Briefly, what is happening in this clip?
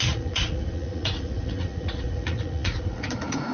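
Metal fork pricking raw pizza dough in a steel plate.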